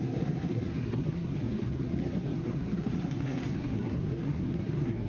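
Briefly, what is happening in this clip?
Boeing 747 cabin noise during liftoff and initial climb: its four turbofan engines at takeoff thrust, heard from inside the cabin as a steady low rumble.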